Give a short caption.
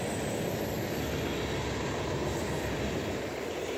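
A train passing close by.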